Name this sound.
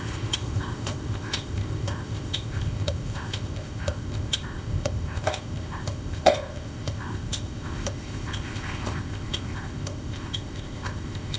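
clock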